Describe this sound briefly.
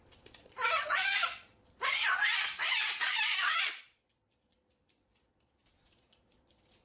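Moluccan cockatoo screeching: three loud, harsh screams.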